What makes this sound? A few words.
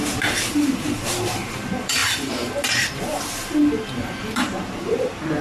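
spoon in pan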